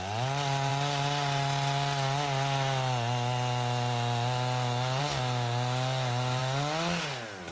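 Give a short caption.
Chainsaw mounted on an aluminium chainsaw mill, running at full throttle through a jarrah burl.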